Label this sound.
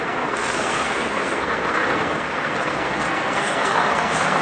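traffic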